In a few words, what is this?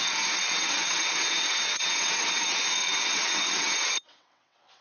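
vacuum cleaner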